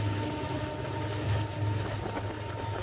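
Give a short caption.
Sri Lanka Railways Class M5c diesel locomotive, repowered with a Caterpillar 3516 engine, hauling its train at speed: a steady engine drone with wheels clicking over the rail joints and air rushing past the open window.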